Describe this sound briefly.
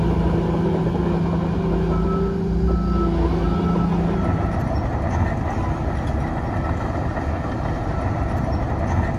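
Heavy diesel engines of earthmoving machines (bulldozer and dump truck) running under work.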